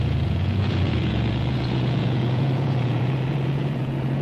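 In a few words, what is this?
truck engine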